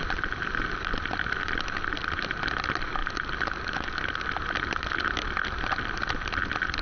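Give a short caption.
Heavy rain.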